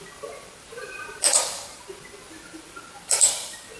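Computer mouse buttons clicking: two quick pairs of clicks, about one and a half seconds in and again near the end, with near silence between.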